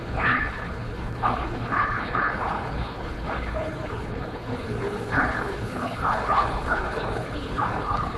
Pingtung Station, Pingtung City - In the station platform
In the station platform